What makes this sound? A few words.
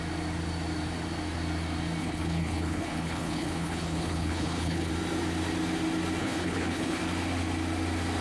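diesel train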